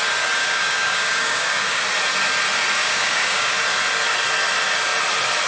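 Handheld hair dryer running steadily, a constant rush of blowing air with a faint steady whine, drying a puppy's wet coat.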